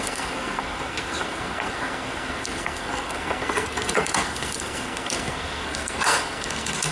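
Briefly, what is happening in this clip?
Scattered small plastic-and-metal clicks and taps as SO-DIMM RAM modules are pushed into the 2020 27-inch iMac's memory slots and the memory bay cover is pressed shut.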